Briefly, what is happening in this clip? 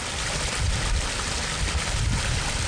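Pond waterfall running steadily: water spilling down several small rock cascades into a pond, fed by a pump moving about 4,000 gallons an hour, a continuous splashing rush.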